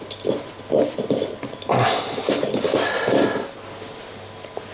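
Hands kneading and squeezing soft, sticky boilie base-mix paste in a glass bowl as more dry base mix is worked in to stiffen it: a few soft knocks and squelches, then a longer stretch of squelching and rubbing about two seconds in.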